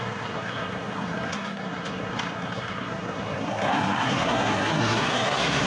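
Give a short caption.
Kubota MU4501 tractor's 2434 cc diesel engine running steadily.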